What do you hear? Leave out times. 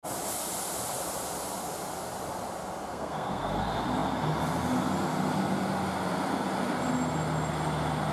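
Diesel multiple unit pulling out of the platform and accelerating away.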